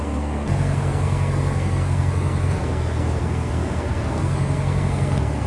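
Piper Cub's engine and propeller droning steadily in level flight, heard from inside the cabin with air rushing past. The low tone shifts abruptly about half a second in and again a few times after.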